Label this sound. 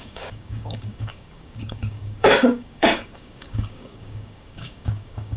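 cough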